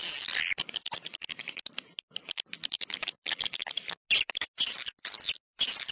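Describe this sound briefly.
Swiftlet call sound (suara panggil), the lure recording played from tweeters to draw swiftlets into a swiftlet house: dense, high twittering chirps in rapid stuttering runs.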